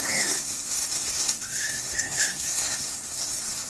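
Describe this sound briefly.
Small bird calling: short thin whistled notes and a brief warbling trill, over a steady high hiss.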